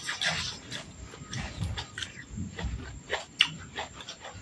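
A man chewing and smacking his lips while eating instant noodles, with irregular small mouth clicks.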